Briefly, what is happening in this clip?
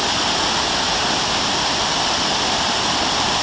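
Steady rush of running water, with no break in its flow.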